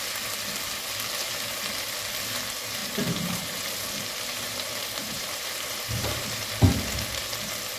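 Pieces of inhame (taro) frying in a pan, a steady sizzle throughout. Two soft knocks, one about three seconds in and a sharper one near seven seconds.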